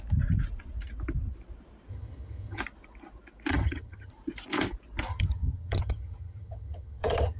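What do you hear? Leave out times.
Scattered small plastic clicks and knocks from a finger handling and turning the month dial of a humidifier.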